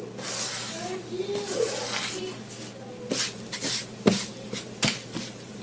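Soft, breathy hissing bursts close to the microphone with a faint murmuring voice, then a few sharp clicks and knocks, the loudest about four and a half seconds in.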